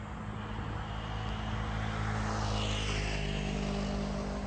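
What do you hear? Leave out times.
A vehicle passing by.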